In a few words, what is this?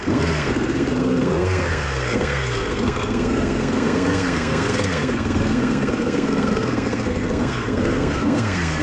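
dirt bike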